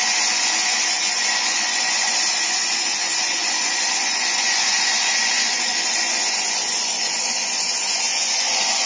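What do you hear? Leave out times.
Large vertical band saw running, its blade ripping a long wooden plank lengthwise as workers feed it through; a steady, even whirring noise without breaks.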